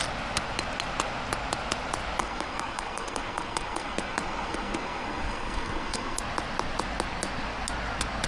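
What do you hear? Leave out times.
Stone tapping repeatedly on a crusty rust concretion lying on a rock, knocking it apart to free a brass chain inside.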